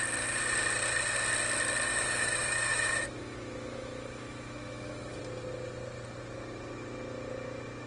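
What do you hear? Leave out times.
Baldor bench grinder running while a high-speed steel lathe tool bit is ground lightly against its wheel: a steady grinding hiss over the motor's hum.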